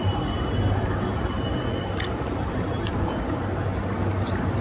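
Wire whisk stirring thick cake batter in a glass bowl with wet squelching, as milk is worked in to loosen the stiff batter. A few light clicks of the whisk against the glass come about two, three and four and a half seconds in.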